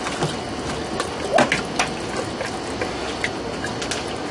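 A spoon stirring thick meat and tomato sauce in the metal inner pot of an electric pressure cooker, with scattered clicks and scrapes against the pot. The loudest is a sharp knock about one and a half seconds in.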